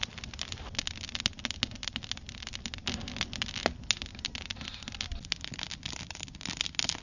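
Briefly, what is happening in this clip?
Campfire of small dead pine branches and logs crackling, with many sharp irregular snaps.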